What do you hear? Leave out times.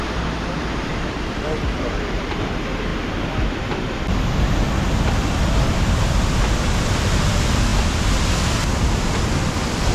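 Whitewater of Tokumm Creek rushing through a narrow limestone canyon.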